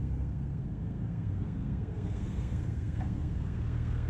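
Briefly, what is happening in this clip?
JCB 3DX backhoe loader's diesel engine running steadily under load while the bucket digs, with scattered knocks and scrapes of the bucket in the soil.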